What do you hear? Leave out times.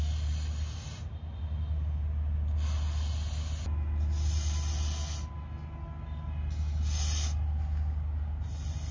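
A rubber balloon being blown up by mouth: about five breathy, hissing blows.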